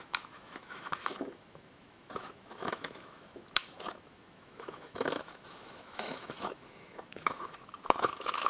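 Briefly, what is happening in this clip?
Cardboard toy packaging and a plastic toy engine being handled: scattered clicks, scrapes and rustles.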